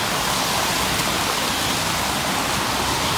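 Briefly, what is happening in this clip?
Waterfall water rushing.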